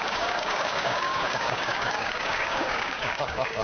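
Studio audience applauding after a joke, a dense steady clapping that dies away near the end.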